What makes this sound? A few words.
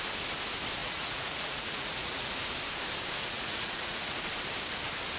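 static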